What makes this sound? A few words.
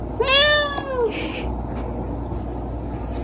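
cat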